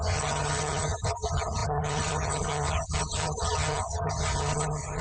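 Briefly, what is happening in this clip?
Steady electrical mains hum with a buzz of higher overtones over hiss.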